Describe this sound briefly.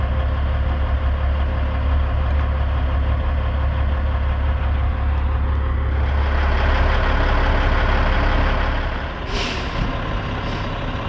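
Heavy semi-truck diesel engines running: a deep, steady engine drone grows louder.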